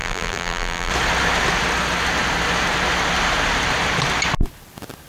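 Steady engine rumble and road noise inside a moving truck's cab. Near the end a single sharp, loud click cuts it off, and only a quieter background hum remains.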